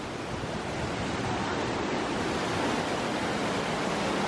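Waterfall cascading down rocks: a steady rushing of water that grows louder over the second half.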